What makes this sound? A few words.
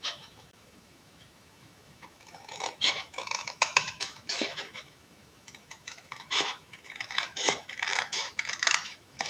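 scissors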